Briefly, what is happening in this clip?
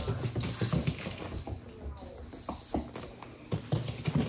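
Young Portidoodle puppies' claws clicking and pattering on a laminate floor as they run and play.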